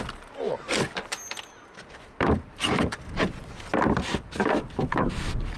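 Footsteps on wooden boards laid over a catamaran's fibreglass deck: a quick string of sharp thuds and clattering knocks as two people step across a crossbeam, thickening about two seconds in.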